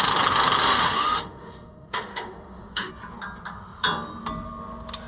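Cordless mini impact wrench hammering on a nut in a rapid burst that stops about a second in. Scattered metal clicks and taps follow as the socket and tool are handled.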